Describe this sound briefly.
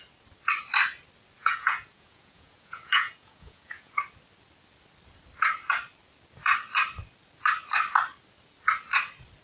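Wooden mallet striking the handle of a wood carving chisel as it cuts into a carved wooden panel.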